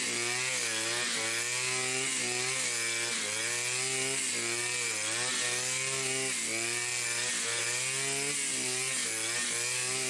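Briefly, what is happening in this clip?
Blade Alpin 520 two-stroke brush cutter running hard, its metal blade cutting thick tall grass.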